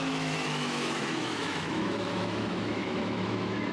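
Exhaust of a 6,200 cc V8 stock race car passing at speed: the engine note falls in pitch as it goes by about half a second in, then carries on lower and steadier.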